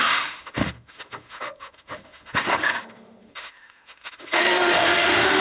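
Corded Milwaukee Sawzall reciprocating saw cutting through a rusted steel trailer fender. It stops under half a second in, a few knocks and clicks come during the pause, and the saw starts again suddenly near the end and runs steadily.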